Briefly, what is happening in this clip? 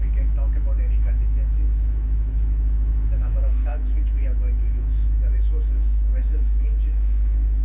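Steady low drone of a pilot boat's engine, heard inside its wheelhouse, with men's voices talking over it.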